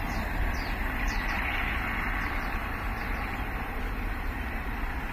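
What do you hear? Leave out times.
Freight train hauled by a diesel locomotive rumbling away into the distance, its noise fading steadily.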